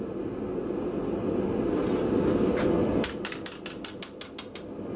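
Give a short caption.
Hand hammer striking a hot cable-Damascus steel blade on an anvil, forging it out in six quick bursts of several blows each. A steady rushing noise runs beneath and between the bursts.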